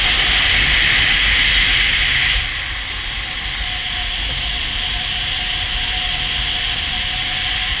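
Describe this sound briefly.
Airflow rushing over the microphone of a paraglider in gliding flight, engine off.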